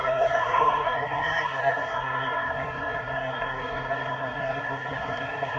Kottbusser Tor, Kreuzberg, Berlin - railing, metal structures, contact